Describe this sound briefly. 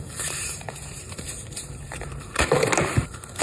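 Reformed gym chalk blocks crunching and crumbling as hands squeeze them into loose powder: an uneven run of dry crackles and soft crunches, some louder than others.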